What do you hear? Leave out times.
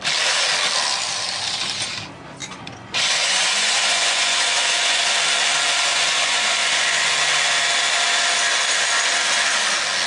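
Electric jigsaw cutting through a wooden plank.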